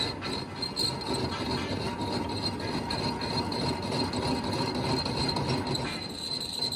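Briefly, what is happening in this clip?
Metalworking machine running in a workshop, cutting a steel pinion.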